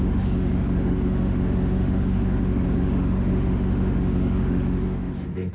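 Maserati Quattroporte 4.2-litre V8 running at a steady idle, fading out about five seconds in; a man's voice says a word near the end.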